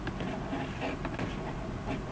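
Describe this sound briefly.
Scattered clicks of a computer keyboard and mouse.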